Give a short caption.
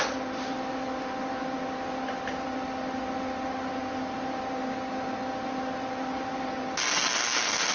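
A couple of sharp metal clicks as steel rod parts are clamped.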